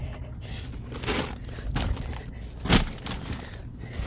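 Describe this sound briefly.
Plastic bags and packaging crinkling and rustling as they are handled and carried, with scattered knocks and clunks throughout.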